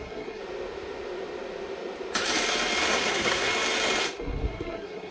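Flux-core MIG welding arc from a Stahlwerk MIG 135 M IGBT inverter welder, starting suddenly about two and a half seconds in and burning for about two seconds as a short test bead on scrap steel, then stopping abruptly. A steady hum runs underneath, and a short low thump follows just after the arc stops.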